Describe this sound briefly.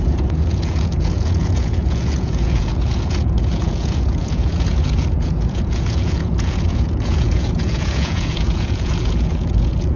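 Car cabin noise while driving: a loud, steady low road rumble.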